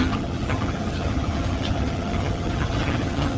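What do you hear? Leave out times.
Single-drum road roller's diesel engine running steadily, a continuous low drone, with a few sharp clicks scattered through.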